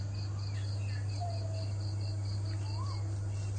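Crickets chirping in a rapid, even pulsing trill over a steady low hum. A bird gives two short upward-curving calls, one near the middle and one just before the end.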